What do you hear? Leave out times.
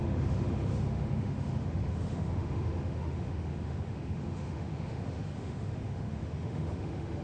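A NABI 40-SFW transit bus's Cummins ISL9 inline-six diesel engine, heard from inside the bus while it is under way.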